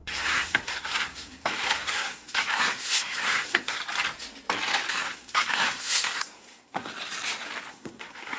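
A long wooden pole raking burning wood and embers across the floor of a wood-fired bread oven: a run of short scraping, rustling strokes, about two a second.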